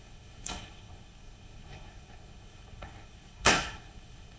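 Two sharp snaps about three seconds apart from the plunger of an electric vacuum desoldering pump as it is worked to suck molten solder off a circuit board.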